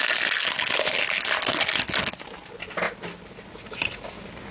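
Trading-card pack wrapper crinkling and tearing as it is ripped open, dense for about two seconds, followed by a few faint handling clicks.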